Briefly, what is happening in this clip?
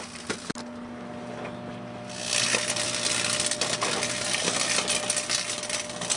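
Microwave oven running with a load of metal cans inside: a steady electrical hum under loud, continuous crackling and snapping of electrical arcing between the cans.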